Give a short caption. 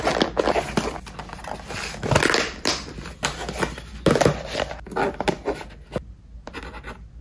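Clear plastic lids pressed and snapped onto plastic meal-prep containers.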